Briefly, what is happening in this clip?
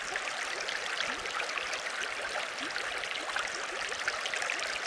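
Aquarium bubbling: a steady stream of air bubbles in water, with many small quick blips over a constant watery hiss.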